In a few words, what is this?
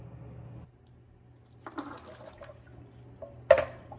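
motor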